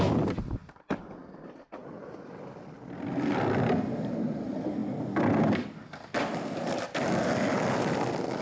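Skateboard wheels rolling over wooden deck boards, then rolling on street asphalt: a steady rushing rumble broken by a few abrupt cuts.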